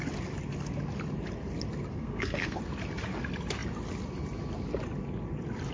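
Steady low outdoor rumble of wind on the microphone, with a few faint scattered clicks from handling the spinning rod and reel.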